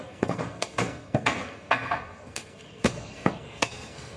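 A heavy butcher's knife chopping goat meat on a wooden stump block: a run of sharp knocks, about two a second and unevenly spaced.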